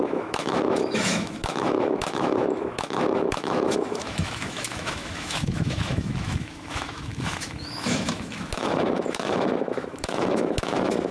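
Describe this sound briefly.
A string of pistol shots fired in two clusters, several in quick succession, during a timed handgun competition stage. Rough scuffing noise fills the gaps between the shots.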